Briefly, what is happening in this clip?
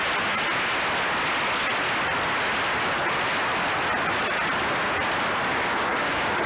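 Steady, loud rush of airflow over the microphone of a camera mounted on a radio-controlled jet in flight, an even hiss that does not change.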